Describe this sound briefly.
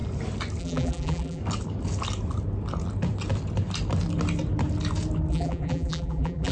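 People eating rice and curry by hand: chewing and mouth sounds, with many small scattered clicks.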